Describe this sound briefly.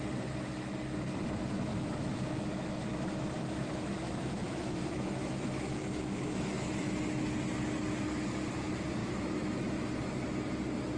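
Truxor amphibious reed-cutting machine's engine running steadily as it works through a reed bed, cutting and raking phragmites, with a constant hum.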